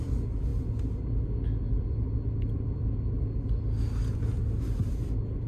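A stationary car idling, heard from inside its cabin as a steady low rumble. A brief hiss comes in about three and a half seconds in and fades about a second and a half later.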